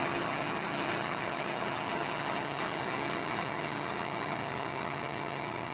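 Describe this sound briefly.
Cummins Onan QG 4000 RV generator's single-cylinder gasoline engine being started: a few short stop-start bursts.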